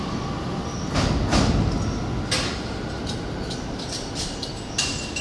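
E231-series electric commuter train pulling away from the platform, with a low running rumble and several sharp clacks from the wheels over rail joints, fading as the train recedes.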